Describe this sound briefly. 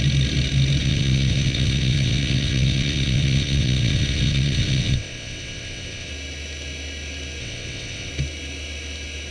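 Conner CP3360 3.5-inch SCSI hard drive (four platters, 4500 rpm) under a benchmark.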